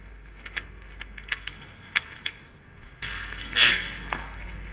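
Background noise of an old speech recording: a steady hiss with scattered faint clicks. The hiss steps up about three seconds in, and a short, louder burst of noise follows just under four seconds in.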